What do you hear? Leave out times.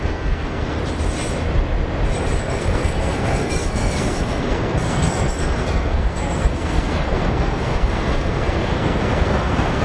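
Freight train of autorack cars rolling steadily past: continuous rumble and clatter of steel wheels on rail.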